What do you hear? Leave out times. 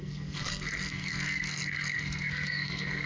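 Spinning reel being cranked steadily, its gears giving an even whir, as a hooked smallmouth bass is reeled in. It runs over a steady low hum from the boat's electric trolling motor.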